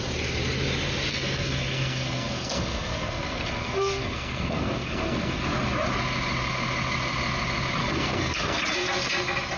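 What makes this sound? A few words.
garbage truck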